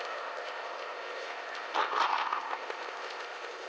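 A frontenis ball being struck with a stringed racket and hitting the frontón wall: a quick cluster of sharp cracks about two seconds in, the second one loudest, followed by a few smaller clicks.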